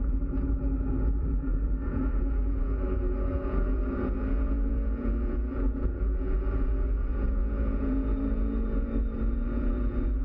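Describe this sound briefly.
Mitsubishi Lancer Evolution X race car's turbocharged four-cylinder engine heard from inside the stripped cabin at full track pace. Its pitch rises in several long sweeps as it accelerates through the gears, dropping back at each shift or lift.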